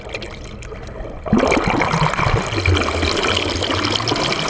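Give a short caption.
Seawater rushing and gurgling around a camera being towed through the sea, swelling and easing unevenly.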